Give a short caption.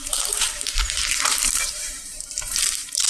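Silicone spatula stirring and folding hot, sticky glutinous rice and persimmon dough, just cooked through in the microwave, in a glass bowl.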